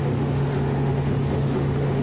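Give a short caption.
Fireboat's engines running steadily while under way, a low multi-tone drone with the rush of wind and water over it.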